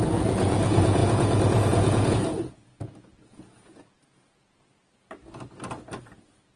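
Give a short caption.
Domestic electric sewing machine stitching a seam through two layers of fabric and batting.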